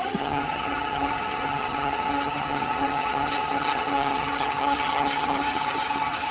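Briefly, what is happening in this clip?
Sony SL-100 Betamax VCR rewinding a tape. After a couple of clicks.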